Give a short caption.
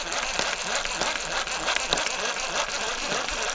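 Baitcasting reel being cranked, winding line in: a steady whir of the reel's gears with many fine ticks.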